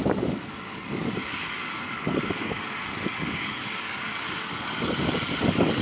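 Rice combine harvester running steadily as it cuts and threshes standing rice, a continuous machine hum with irregular low rumbling swells, strongest just after the start and again about five seconds in.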